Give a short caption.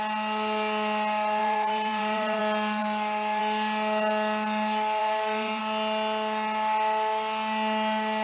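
Electric palm sander running with a steady hum, its 320-grit paper rubbing on the bare wooden shell of a 1936 Slingerland snare drum.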